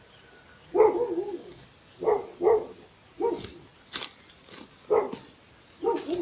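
Birds chirping, with short high notes scattered through the second half. A run of louder, short, lower-pitched animal calls comes roughly once a second.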